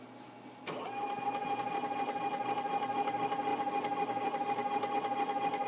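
CNC router's stepper motors whining at a steady pitch as the machine moves the head through a dry-run drawing path. The whine starts about half a second in, glides briefly in pitch near the end and then comes back louder.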